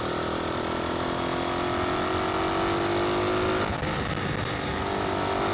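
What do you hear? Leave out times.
Custom chopper motorcycle's engine running while riding.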